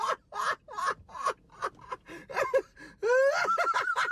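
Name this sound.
laughter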